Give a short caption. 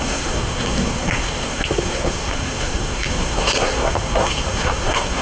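Close-miked eating sounds: chewing and lip smacking, with irregular wet clicks throughout. Hands squish through rice and curry and pull apart a roast whole chicken.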